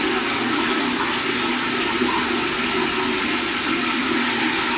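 Water running in a steady rush.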